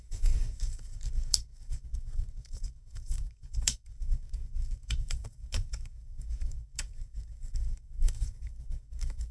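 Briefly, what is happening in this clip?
Plastic screen bezel of a laptop being pried off its clips by hand: many irregular sharp clicks and snaps as the clips release.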